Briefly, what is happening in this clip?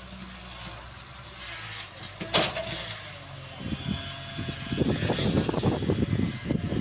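Daewoo Solar 130W wheeled excavator's diesel engine running steadily, with a few sharp metallic clanks from the bucket and boom.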